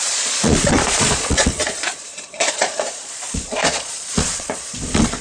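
Handling noises: light knocks and clicks of parts being picked up and set down on a metal workbench, with the rustle of a work jacket brushing close by.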